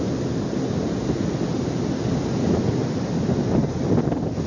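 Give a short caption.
Steady rushing noise of wind and sea, with wind buffeting the microphone.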